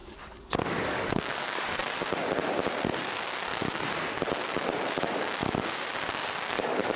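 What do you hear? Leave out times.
Bonefireworks Triple Thunder Stars crackling battery firing.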